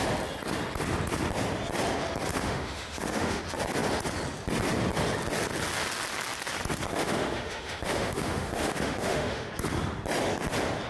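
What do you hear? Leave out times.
Fireworks going off nonstop: a dense, unbroken string of sharp bangs, pops and crackles, with no pause.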